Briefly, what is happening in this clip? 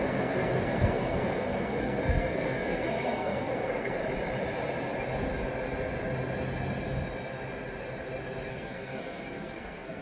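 Empty container flat wagons of a freight train rolling past on the line.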